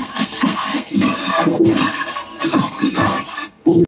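Wooden spatula scraping and stirring a flour-and-bacon-fat roux around a vintage Birmingham Stove and Range cast iron skillet: a rough, uneven scraping in repeated strokes, with a brief pause near the end.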